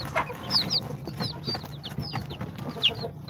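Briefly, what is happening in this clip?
A brood of day-old chicks (Brahma, bantam Cochin, Sultan and İspenç) peeping constantly: many short, high, falling peeps from many birds overlapping, over a steady low hum.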